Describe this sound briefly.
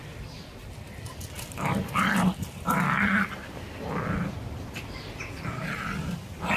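Two small dogs play-fighting, making repeated short growls throughout.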